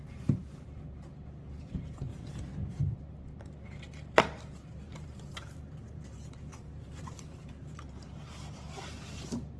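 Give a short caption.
Unpacking by hand.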